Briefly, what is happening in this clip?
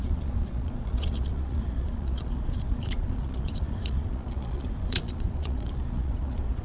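Small metallic clicks and scrapes of a utility knife blade prying at a snap ring on a Hustler Raptor SDX mower deck spindle shaft, with a few sharper clicks scattered through. A steady low hum sits underneath.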